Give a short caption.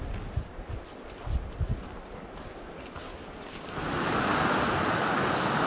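The Deschutes River rushing through a stretch of whitewater rapids.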